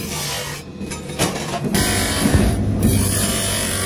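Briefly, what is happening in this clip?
Steel trowel blade being ground on an abrasive sanding drum spun by an electric motor.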